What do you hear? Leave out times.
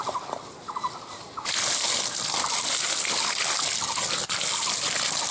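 Freshly picked jute leaves being rinsed by hand in a plastic basket: water splashing and dribbling through the wet leaves.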